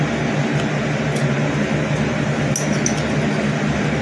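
A fan-driven room appliance running with a steady hum and even hiss. A couple of faint clicks come about one and a half and three seconds in.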